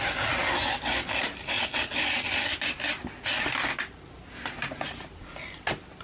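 Tear strip being ripped along a cardboard shipping envelope: a rough, rasping tear in quick uneven strokes that stops about three and a half seconds in, followed by a few faint rustles of the card.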